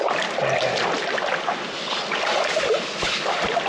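Shallow river water splashing and trickling, with irregular small splashes and knocks.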